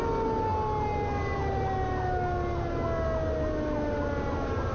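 Fire truck sirens heard from inside the cab. One siren's tone winds slowly down in pitch, and about a second and a half in a second siren joins, rising and falling quickly over and over. Underneath runs the steady rumble of the truck's engine.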